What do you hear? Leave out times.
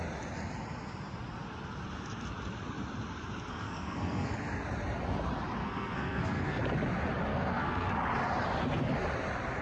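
Several cars driving past one after another on the road over the railroad crossing. Each one is a swelling and fading rush of tyre and engine noise.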